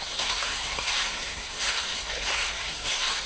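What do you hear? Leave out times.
Rice being rinsed in water in a camping cook pot.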